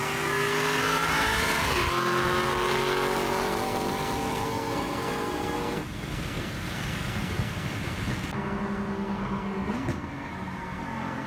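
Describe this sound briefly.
High-horsepower cars racing side by side from a roll at full throttle.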